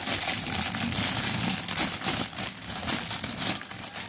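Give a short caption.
A thin clear plastic bag crinkling as it is pulled open and the plastic model kit runners inside are drawn out.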